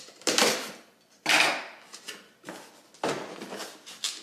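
A scissors blade slicing through packing tape on a cardboard box, and the box being handled and pulled open: four short rasping strokes about a second apart.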